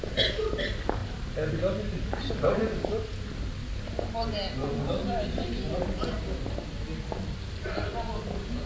On the market square. First the sound of some passengers crossing the square then distant hour bells from the castle and old town hall followed by the evening bells of the new town hall. Its 10 p.m.
soundmap d - topographic field recordings and social ambiences
Rudolstadt, Germany, 6 October 2011, 14:10